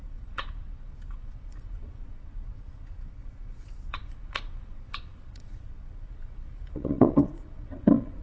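Small objects being handled: a few sparse light clicks, then a cluster of louder knocks about seven seconds in and one more knock about a second later, over a low steady hum.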